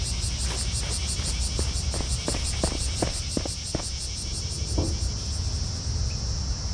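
Summer-evening crickets chirping steadily in a fast pulsing rhythm, several pulses a second, over a low steady rumble, with a few light taps in the first half.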